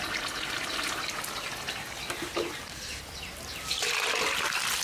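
Metal cookware being handled as a cooked fish curry is taken off the fire and served: small clinks over a low hiss, then a louder scrape and slosh of thick curry tipped into a steel bowl about four seconds in, lasting under a second.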